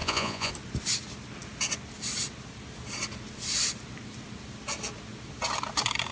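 Black felt-tip marker drawing lines on paper: a series of short, scratchy strokes, one per line, with brief pauses between them.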